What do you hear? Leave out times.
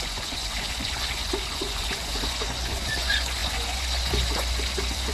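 Water running steadily from a garden hose into a shallow muddy puddle, with Muscovy ducks dabbling and splashing in it: a continuous pouring trickle over many small soft ticks, and a brief high chirp now and then.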